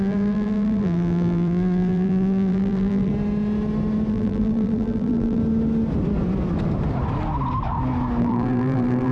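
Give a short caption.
Rotax DD2 kart's 125 cc two-stroke engine at racing speed, heard from on board the kart.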